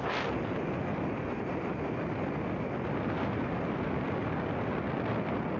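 Heavy wind rushing and buffeting over the microphone of a camera carried along a road, a dense, steady roar that cuts off abruptly just before the end.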